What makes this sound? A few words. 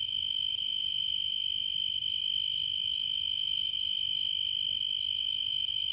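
insects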